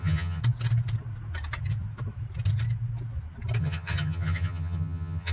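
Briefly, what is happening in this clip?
Hand tools clicking and clinking against metal as an alternator is worked on in a car's engine bay.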